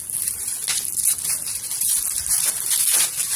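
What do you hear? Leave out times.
Plastic bubble wrap crinkling and crackling as it is handled and unrolled from around a wristwatch, in many irregular sharp crackles.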